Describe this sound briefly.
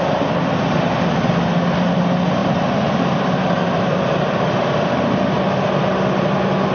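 An engine running steadily at an even speed, without revving.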